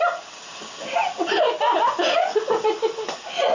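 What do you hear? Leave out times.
Girls giggling and laughing in short bursts over vegetables sizzling faintly in a hot pan.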